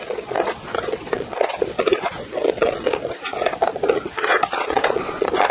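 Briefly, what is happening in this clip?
Rubber airbox boots being pushed and twisted onto the carburetor mouths of a Honda CB750.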